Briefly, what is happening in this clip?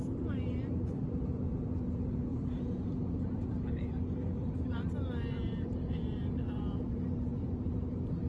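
Jet airliner cabin noise: a steady low roar with a constant hum that does not change, and faint voices over it.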